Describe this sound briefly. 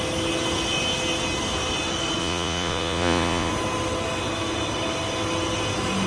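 Small two-stop freight lift running, with a steady motor hum and whine carrying several fixed tones as the car travels up the shaft.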